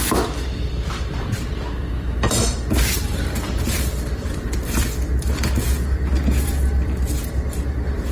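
A kitchen knife cutting through an onion and tapping a wooden cutting board, then a knife set down on the board with a sharp clack about two and a half seconds in, followed by light, soft ticks as the onion slices are pulled apart by hand.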